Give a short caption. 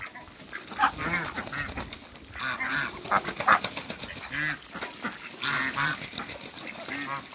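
A flock of domestic geese and ducks calling, with many overlapping goose honks.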